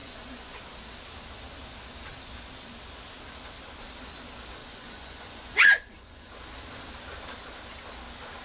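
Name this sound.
puppy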